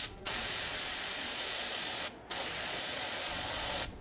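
Air hissing out of a car tyre valve as the tyre is deflated from about 2.8 bar toward a lower pressure. The hiss comes in steady spells broken by short pauses about every two seconds.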